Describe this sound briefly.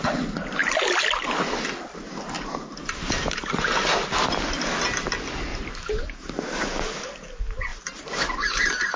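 Irregular splashing and sloshing of water as a small hooked steelhead, a 'skipper', thrashes at the surface while being played in on a spinning rod.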